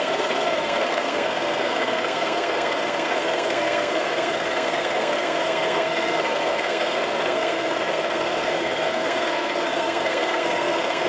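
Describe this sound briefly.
Home-movie film projector running: a steady mechanical whir with a constant hum, unchanging throughout.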